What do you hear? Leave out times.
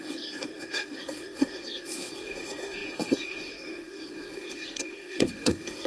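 A steady hum from the car with the ignition on, which is not the heater blower fan: the blower motor is not running. Hands are handling the wiring connector over it.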